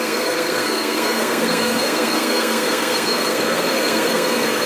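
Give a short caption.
Metal lathe running through a turning cut on a steel bar with an indexable carbide insert: a steady machine whine of fixed tones over a hiss of cutting noise.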